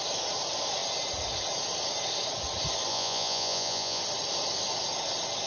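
Handheld hair dryer running steadily, a continuous even rush of blown air that holds the same strength throughout.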